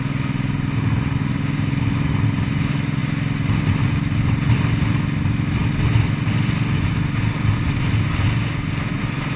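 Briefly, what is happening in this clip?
Cruiser motorcycle engine running steadily while riding.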